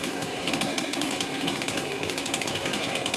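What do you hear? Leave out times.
Stihl MS 441 C two-stroke chainsaw running while cutting up a fallen tree's wood. Its engine speed swings up and down again and again as the throttle is squeezed and eased, in three spells of revving.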